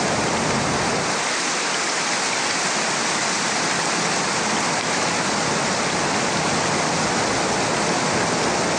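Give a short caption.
Mountain creek rushing over granite boulders: a steady, even rush of white water.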